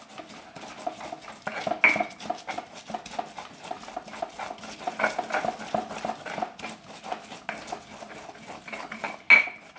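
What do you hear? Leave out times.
Stone pestle grinding green chiltepín chiles, garlic and salt in a molcajete (stone mortar): a continuous gritty scraping and crushing, with a handful of sharper stone-on-stone knocks.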